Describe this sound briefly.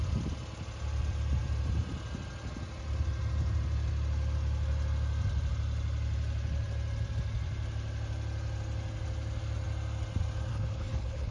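A Suzuki Carry's small three-cylinder engine idling steadily.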